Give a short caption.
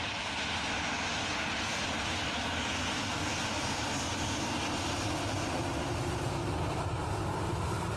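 Boeing 737-800's CFM56-7B turbofan engines running at taxi power as the jet taxis, a steady whine over a continuous rumble.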